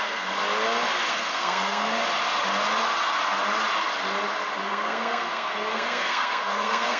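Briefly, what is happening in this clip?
Toyota GR86's 2.4-litre flat-four boxer engine revving hard as the car drifts in circles.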